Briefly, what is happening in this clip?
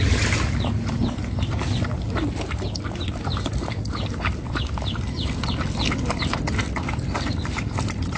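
Several puppies lapping milk from a plate: rapid, overlapping wet clicks and slurps.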